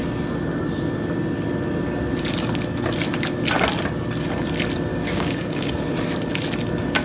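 Silicone spatula stirring pasta through a thick cheese sauce in a skillet: wet squelching and light scraping, over a steady background hum.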